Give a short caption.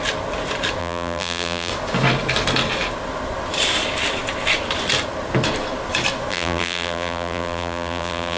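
Metal paper clips clinking and plastic drinking straws tapping and rubbing on a wooden tabletop as they are pushed together into joints.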